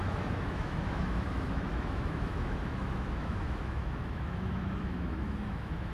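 Steady outdoor rumble with a faint low hum under it.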